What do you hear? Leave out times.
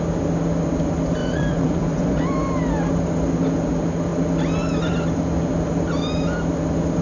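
Young kittens mewing, about five short high-pitched mews, one of them a longer rising-and-falling call, over a steady low room hum.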